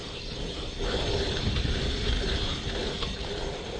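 A BMX bike rolling over packed-dirt jumps, with wind buffeting the rider-mounted microphone as a continuous low rumble. The rear hub's freewheel ratchet ticks as the bike coasts. The rumble grows louder about a second in.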